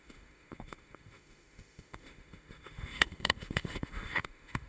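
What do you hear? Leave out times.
Scattered sharp knocks and bumps over a faint steady background.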